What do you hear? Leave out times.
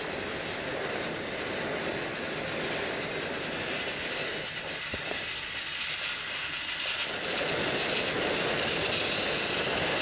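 Motorized TrackMaster toy train engines whirring along plastic track, a steady buzz of small gear motors with the wheels rattling over the track joints.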